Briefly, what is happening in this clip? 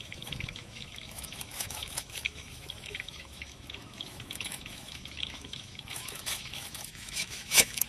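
Large kitchen knife cutting into a peeled pineapple on a wooden board: a run of small, juicy cuts and scrapes.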